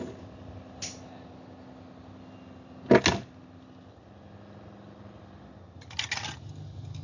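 A small die-cast toy tractor dropping into a plastic tub of water with one loud, short splash about two and a half seconds in, followed later by brief clicks from handling the toys.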